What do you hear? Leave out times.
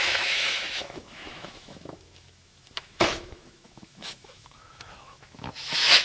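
A man blowing hard into a latex balloon.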